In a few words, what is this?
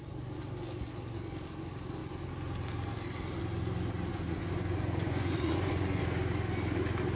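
vehicle engine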